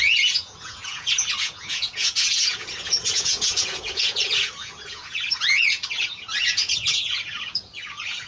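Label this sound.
budgerigar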